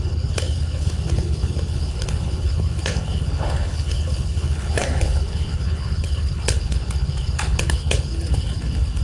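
Steady high chirring of crickets over a low hum, with scattered light clicks and taps from chopsticks working meat on the metal dome of a charcoal grill-hotpot pan.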